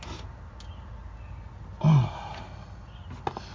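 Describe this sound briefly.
Light metallic clicks and taps of a screwdriver and end wrench working on a stuck, rusted fastener.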